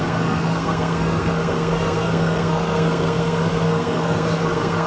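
Weiler E110 lathe running with its spindle turning, giving a steady hum at one constant pitch.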